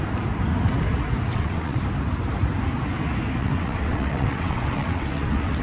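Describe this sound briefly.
Steady low background noise, with a couple of faint clicks.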